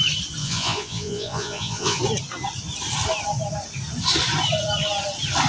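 Rural outdoor ambience: chickens clucking and small birds chirping over a low rumble.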